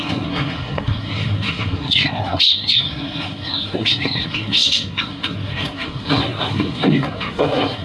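Budgerigars chirping and chattering, with many short high chirps and a couple of falling calls, over scattered clicks and knocks.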